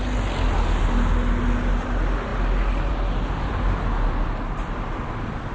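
A car driving past close by on a town street, its engine and tyre noise building about half a second in and easing off toward the end.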